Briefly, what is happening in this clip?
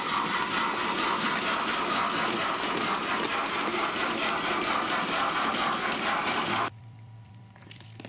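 Steam-train running sound as a goods train passes: a continuous loud hiss and rumble.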